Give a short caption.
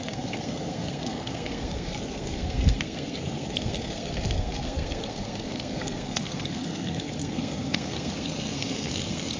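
Bacon, potatoes and onions sizzling steadily in a skillet on a Coleman propane camp stove, with a few short knocks as the food is handled and stirred.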